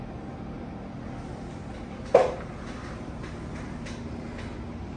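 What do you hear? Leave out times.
Steady low room hum.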